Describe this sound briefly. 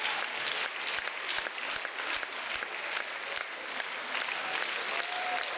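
Audience applauding, a dense patter of clapping.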